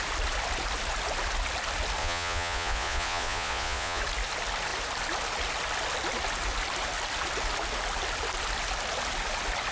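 Mountain stream running over rocks: a steady, even rush of water with a low rumble underneath.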